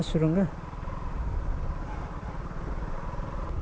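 Motorcycle running at low riding speed, a steady low rumble of engine and wind on the microphone, after a few spoken words that end about half a second in.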